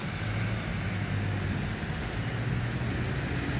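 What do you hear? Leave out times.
Street traffic noise.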